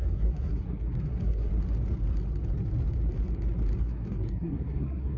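Car driving along a road, heard from inside the cabin: a steady, loud low rumble of engine and road noise.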